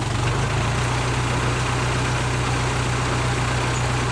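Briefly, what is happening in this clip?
Diesel truck engines running steadily, their low note shifting abruptly several times.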